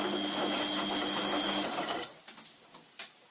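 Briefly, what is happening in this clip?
Beko front-loading washing machine in its third rinse: the drum motor hums with a steady whine as the drum turns, with water and wet laundry sloshing and knocking inside.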